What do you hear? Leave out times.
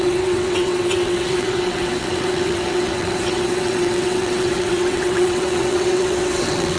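PVC buckle plate extrusion line running: a loud, steady machine hum and hiss with a constant tone.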